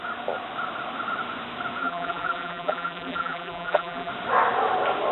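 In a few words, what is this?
crow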